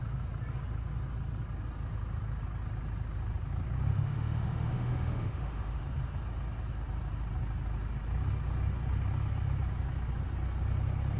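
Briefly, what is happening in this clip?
Tractor engine running under load as its front loader lifts and dumps compost; the low engine note swells and eases several times.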